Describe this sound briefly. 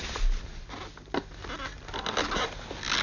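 Handling noise from taking apart an Electrolux 170 vacuum cleaner's casing: small clicks and scrapes as its hood is worked at.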